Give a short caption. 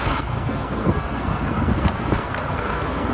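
Wind buffeting the microphone in a steady low rumble and rush, mixed with the running of a moving motorbike. The noise changes abruptly a few times.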